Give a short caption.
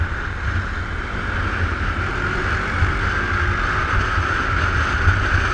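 Wind rushing over the microphone of a camera mounted on a moving motorbike, with the bike's engine running steadily underneath.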